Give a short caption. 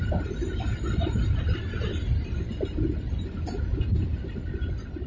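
Freight wagons rolling past on rails: a steady low rumble of wheels on track with irregular clanks and knocks from the open box wagons.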